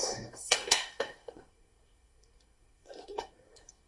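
Metal cake server clinking against ceramic plates as a slice of cake is served: a few sharp clinks about a second in and one more near the end.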